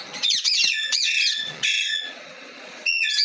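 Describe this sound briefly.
Aviary parrots chattering and squawking: rapid strings of short, high-pitched chirps and squawks, coming in clusters with short pauses between them.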